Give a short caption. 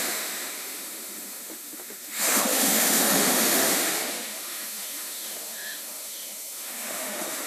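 Small waves breaking and washing up a sandy beach.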